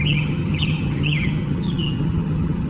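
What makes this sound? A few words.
bird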